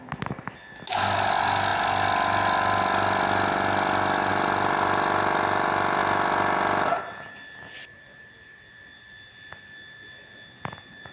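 A small electric machine switched on after a few clicks, running steadily for about six seconds with a slow low pulse of about three beats a second, then cut off suddenly.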